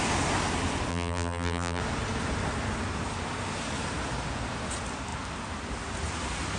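Road traffic noise: a steady rush of passing vehicles with a low rumble, swelling briefly at the start, and one brief thump near the end.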